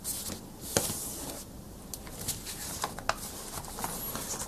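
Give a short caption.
A sheet of A4 paper being folded by hand: irregular rustling and crinkling, with short sharp crackles as the folds are pressed and creased.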